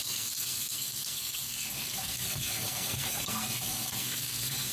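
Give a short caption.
Tap water running into a stainless steel sink and splashing over boiled ginger slices in a metal strainer and bowl as they are rinsed, with a few sharp clinks from the stirring.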